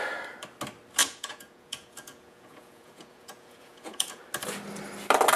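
Irregular sharp metal clicks and taps of a small hand tool turning the nuts on the spring-loaded bed-leveling screws of a RepRap Prusa Mendel 3D printer, tightening them to compress the bed springs.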